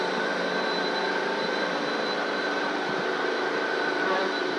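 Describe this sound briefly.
Hoover upright vacuum cleaner running steadily with a high whine as it is pushed over a floor mat.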